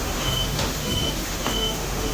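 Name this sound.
backup beeper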